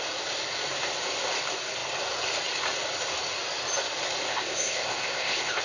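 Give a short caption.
Several Slot.it GT40 slot cars lapping the track together just after a race start: a steady whir of their small electric motors and of the cars running in the track's slots.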